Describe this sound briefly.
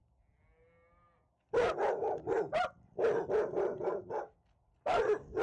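Dogs barking in loud, rapid volleys of short barks.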